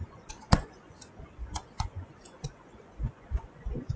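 Stylus tapping and clicking on a writing tablet while words are handwritten: a dozen or so light, irregular clicks.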